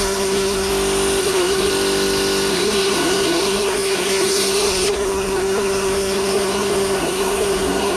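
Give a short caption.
SGS 50V 3 hp direct-drive v-twin air compressor switched on, starting at once and running steadily as it pumps up its empty 50-litre tank.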